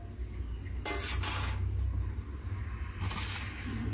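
Starter motor end housing and its screws being handled by hand: a few metal clinks and scraping rustles over a steady low hum.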